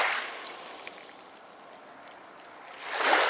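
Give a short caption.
Small waves washing onto the shore of a calm bay.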